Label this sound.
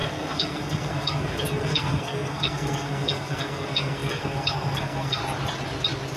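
turn signal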